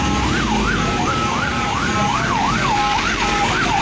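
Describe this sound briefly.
Emergency vehicle siren sounding a rapid rising-and-falling yelp over a low rumble of traffic.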